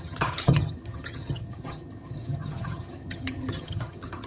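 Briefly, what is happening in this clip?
A spatula folding thick muffin batter in a stainless steel mixing bowl.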